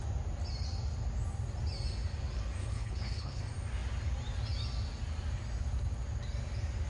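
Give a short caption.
Outdoor forest ambience: a steady low rumble.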